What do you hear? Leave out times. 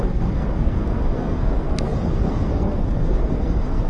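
Wind buffeting the microphone of a camera mounted on a moving bicycle, with the rumble of the tyres over grass-block paving. Loud and steady throughout.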